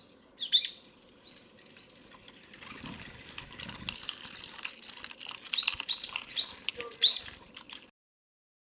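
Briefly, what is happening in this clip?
Eurasian tree sparrows chirping and fluttering around a feeder, with short high chirps over a patter of wing flutters and pecking.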